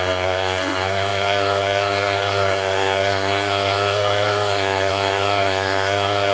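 Husqvarna 445e two-stroke chainsaw running at steady high revs with its bar buried in a log, cutting. The pitch holds nearly steady with a slight waver.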